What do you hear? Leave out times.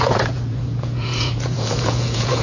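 Record sleeves being handled.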